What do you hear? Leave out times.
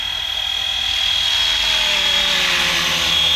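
FlyWing FW450L V3 electric RC helicopter in flight, a steady high whine from its rotors and motor that grows louder as it comes closer.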